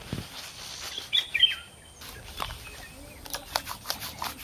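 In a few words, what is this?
bird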